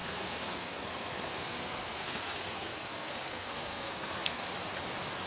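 Steady hiss of background noise, with one sharp click about four and a half seconds in.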